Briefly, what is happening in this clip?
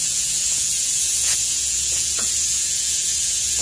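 Steady hiss and low hum of shop background noise, with a few faint light clicks as the steel square is set against the saw blade.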